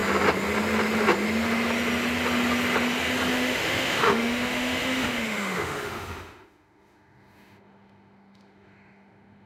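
NutriBullet personal blender running, puréeing soaked sea moss and a little water into a thick gel: a loud, steady motor hum. About five seconds in, the motor winds down, falling in pitch, and it stops about a second later.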